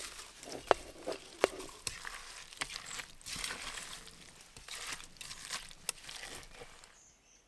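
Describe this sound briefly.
A hand tossing spinach leaves and chopped tomatoes in a stainless steel pot.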